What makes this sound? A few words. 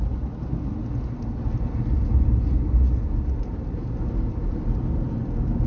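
car engine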